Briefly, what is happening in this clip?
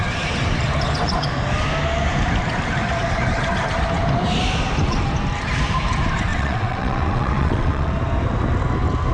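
Go-kart driven hard, heard from on board: a motor whine that rises and falls in pitch with speed over a heavy low rumble, with short tyre squeals through the corners.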